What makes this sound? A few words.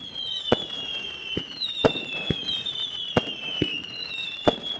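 fireworks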